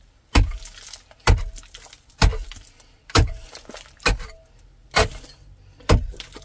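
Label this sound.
pickaxe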